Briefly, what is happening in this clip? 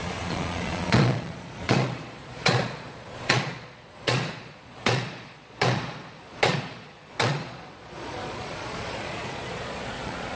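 Cutting torch hissing steadily as it cuts and heats a seized rear wheel hub on a Subaru, with one brief louder blast of gas.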